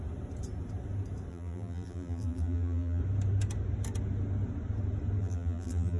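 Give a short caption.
Small steel flat washers clicking faintly as they are slipped one by one onto the fan hub studs, over a steady low rumble.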